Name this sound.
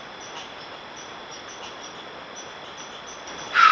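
crickets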